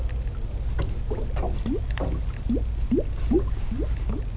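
Water gurgling and lapping against the hull of a small boat in a quick run of short gurgles, about two to three a second, with a few faint clicks.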